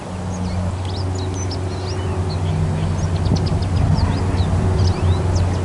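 Many small birds chirping, with short, quick chirps scattered throughout, over a steady low hum.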